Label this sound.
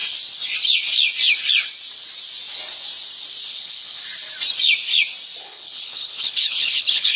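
bird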